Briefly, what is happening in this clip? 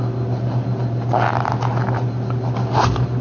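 Foam insert of a Pitbull Rock Beast RC crawler tire being worked out of the rubber tire by hand: soft rubbing and scraping of foam against rubber.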